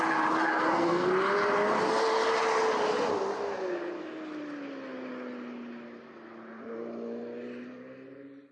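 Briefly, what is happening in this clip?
McLaren 765LT's twin-turbo V8 on a race track, revving up under acceleration and falling away on each lift or downshift, over and over.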